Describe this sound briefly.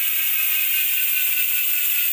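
Hassns Pro 7 bicycle rear hub freewheeling with its six pawls ratcheting as the rear wheel spins freely.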